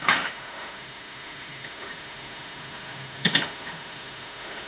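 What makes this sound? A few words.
LEGO motor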